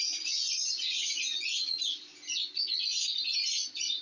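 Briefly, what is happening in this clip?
Lovebirds chattering in a cage: shrill, dense twittering and squawking in long runs broken by short pauses, several birds calling at once. A faint steady hum sits underneath.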